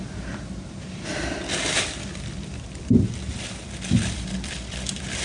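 Thin plastic sheet crinkling and rustling as a clay slab is laid over it and pressed down by hand, with two soft thumps about a second apart in the middle.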